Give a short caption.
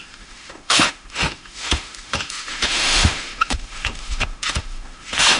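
Irregular knocks and clinks with a few short scraping noises, as of objects being handled or worked.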